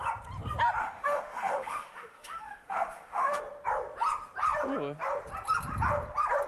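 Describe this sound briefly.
Many dogs in shelter kennel runs barking and yipping at once, short overlapping barks with no let-up.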